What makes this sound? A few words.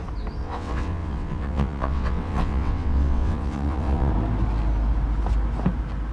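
fog light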